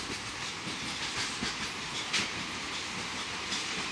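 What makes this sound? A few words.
train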